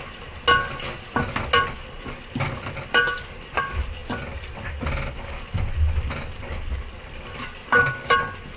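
A wooden spoon stirs a thick onion-tomato masala frying in an aluminium pot. The spoon knocks against the pot's side about nine times at uneven intervals, each knock ringing briefly, over a low sizzle.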